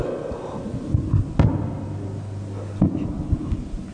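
A few short, low thumps and knocks on a microphone, about four in the first half and one near the end, with a steady low electrical hum in between.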